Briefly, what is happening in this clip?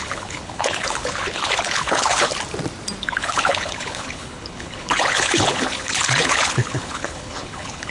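Water splashing in irregular bursts as a hooked catfish thrashes at the surface while it is reeled to the boat.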